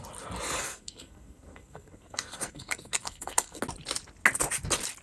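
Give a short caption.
Close-miked eating sounds of a man chewing rice in gravy eaten by hand: wet chewing, lip smacks and many irregular clicks.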